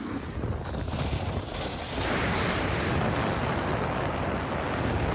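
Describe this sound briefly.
Wind rushing over the microphone, mixed with the hiss and scrape of edges sliding over snow on a downhill run.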